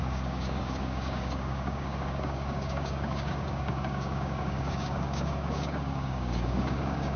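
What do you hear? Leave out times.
Heavy diesel engines of crawler bulldozers running under load in a steady, low drone.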